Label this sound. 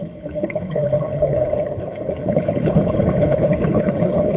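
scuba bubbles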